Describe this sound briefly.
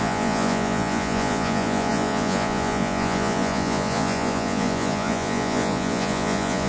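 A tractor-driven mobile apple press running: the tractor engine turns the press through its PTO shaft, giving a steady, even machinery drone of engine, drive and grinder while apples are milled.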